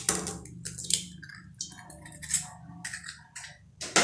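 Eggs being cracked and opened into a stainless steel bowl: a few light taps and cracks of shell, with a louder knock a little before the end.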